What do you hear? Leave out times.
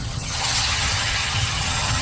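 Battered ripe plantain fritters deep-frying in hot oil in a steel pan: a steady, rain-like crackling sizzle.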